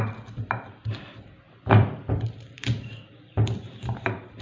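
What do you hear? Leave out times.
Stone pestle (ulekan) pounding garlic cloves and candlenuts on a flat stone mortar (cobek).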